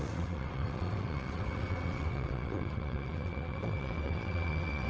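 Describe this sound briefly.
TEP70 diesel locomotive's 16-cylinder engine working hard as the train accelerates up a grade, heard from a passenger carriage over the steady rumble of the wheels on the rails.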